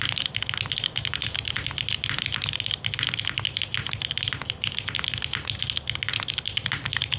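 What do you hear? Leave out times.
Fast, continuous typing on a SingaKBD Unikorn R2.2 mechanical keyboard with lubed Cherry MX Black Hyperglide linear switches, an aluminium plate and GMK keycaps.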